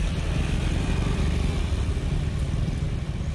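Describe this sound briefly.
Low, steady rumble of wind buffeting the microphone, with no distinct engine note.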